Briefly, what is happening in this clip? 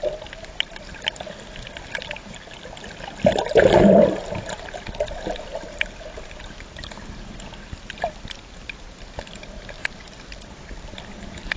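Muffled water movement heard underwater: a faint steady hiss with scattered small clicks, and a few louder bursts of water noise.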